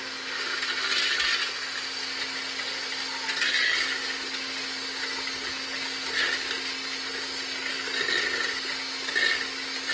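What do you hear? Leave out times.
Electric hand mixer switched on.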